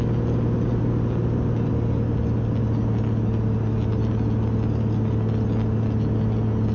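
Cockpit sound of a Zenith 601's Corvair flat-six conversion engine: a steady low drone at reduced power on final approach, with no change in pitch or level.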